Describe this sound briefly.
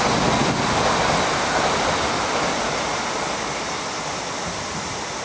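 Tokaido Shinkansen bullet train passing on an elevated viaduct: a steady rushing noise that fades gradually as the last cars go by.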